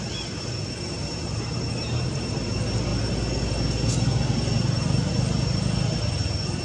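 A distant engine rumble that swells and stays louder through the second half, over a steady high insect drone, with one brief sharp click about four seconds in.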